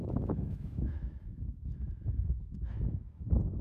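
Wind buffeting a phone's microphone as an uneven low rumble, with scattered short knocks and crunches through it.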